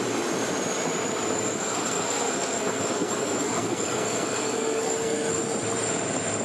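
Alaska Railroad passenger train running on a curve: a loud, steady rumble of wheels on rails with a thin high-pitched wheel squeal throughout, and a lower squeal tone joining in about four seconds in.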